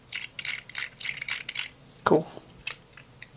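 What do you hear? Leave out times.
Small metal fidget toys clicking and clinking as they are handled.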